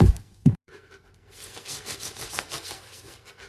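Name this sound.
thumps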